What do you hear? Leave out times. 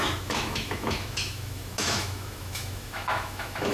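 Ratchet socket wrench on a long extension clicking as it drives a mounting bolt up through a steel bracket into the ceiling.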